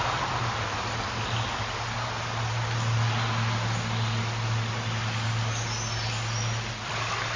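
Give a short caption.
Shallow stream flowing over riffles, a steady rushing of water, with a steady low hum under it and a few faint high chirps.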